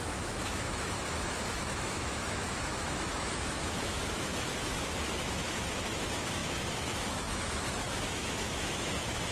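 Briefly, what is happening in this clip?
Steady rushing of water pouring over a dam's waterfall.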